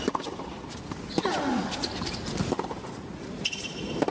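Sharp pops of a tennis ball on a hard court, about four spaced a second or so apart, over a faint arena crowd murmur.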